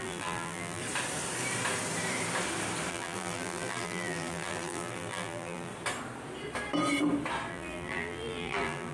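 Water pouring from a steel jug into a steel kadai of hot biryani masala, with a hissing stream. Short clinks of utensils on the pans follow, with a louder metal clatter about six and a half seconds in.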